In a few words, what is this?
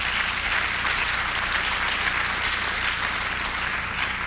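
audience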